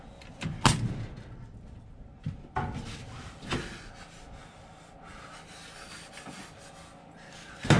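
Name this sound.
nail gun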